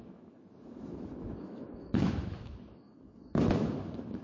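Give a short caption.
Fireworks display.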